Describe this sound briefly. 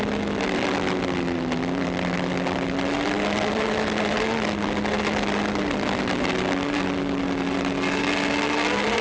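Formula Jedi single-seater's motorcycle engine heard on board, loud and close, revving up and down continuously as the car is driven.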